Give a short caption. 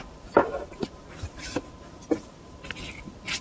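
Small plastic cosmetic jars and a nail brush being handled on a table.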